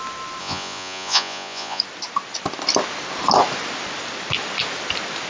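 Light scattered clicks and taps from handling a hot glue gun and pressing felt pieces on a table, with one louder knock a little past halfway.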